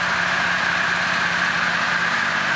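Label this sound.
motorcycle engine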